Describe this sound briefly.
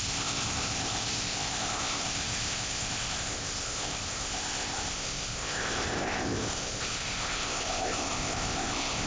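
Pressure washer running, its wand spraying a steady jet of water onto a car wheel, tyre and wheel well to rinse them off. A constant hiss of spray with a steady low hum underneath.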